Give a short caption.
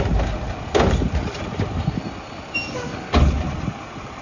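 Mack LR front-loader garbage truck working a Curotto Can: the engine revs up and down again and again to drive the hydraulics as the automated arm grabs and handles trash carts, with repeated metal clanks and bangs.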